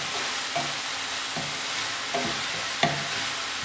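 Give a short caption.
Crushed shallots hitting hot oil in a non-stick kadai with frying coconut pieces.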